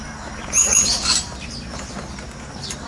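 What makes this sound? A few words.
bird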